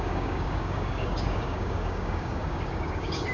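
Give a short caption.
Several unseen songbirds calling in spring woodland.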